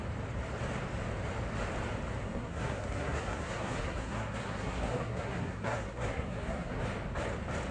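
Train running across a steel truss bridge, heard from an open door: a steady low rumble of wheels on the rails with wind buffeting the microphone, and a few short sharp knocks in the second half.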